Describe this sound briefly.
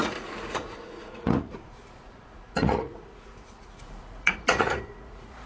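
Glass storage jars and kitchen containers being handled and set down on shelves, racks and a wooden countertop: irregular clinks, taps and knocks, a few close together at a time, with pauses between.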